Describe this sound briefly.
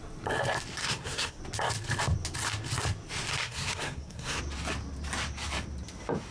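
Whole spice seeds being crushed with a stone pestle on a Nepali flat stone grinding slab (silauto and lohoro).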